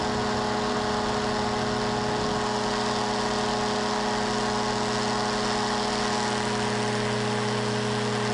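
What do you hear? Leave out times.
Powered parachute's engine and propeller running steadily in flight, heard close up from the airframe: a constant, even engine hum that holds one pitch.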